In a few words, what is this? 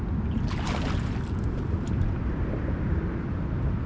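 fish splash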